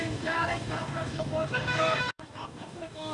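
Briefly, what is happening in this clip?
A group of protesters chanting slogans in unison, in loud repeated shouts.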